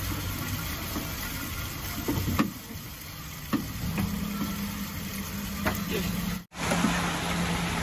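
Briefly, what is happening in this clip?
A steady low engine hum, like a vehicle idling, runs throughout, with a few light clicks of handling on top.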